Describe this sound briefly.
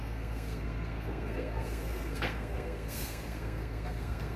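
Linkker LM312 electric bus standing at a stop.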